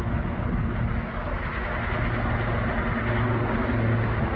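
Sikorsky S-76 helicopter flying low just after takeoff: a steady, pulsing rotor thrum under a turbine hum, growing louder about one and a half seconds in.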